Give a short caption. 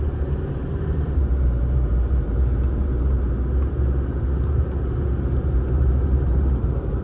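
A car driving on a road.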